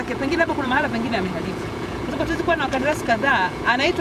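A woman speaking in Swahili, over a low steady rumble.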